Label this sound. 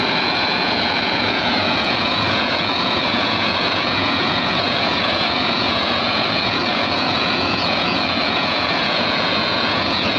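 gas torch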